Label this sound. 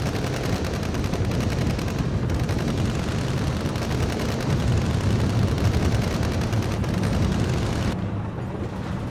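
automatic rifle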